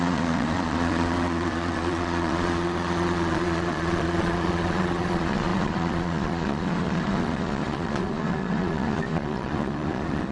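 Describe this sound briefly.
Train of short coal wagons moving slowly.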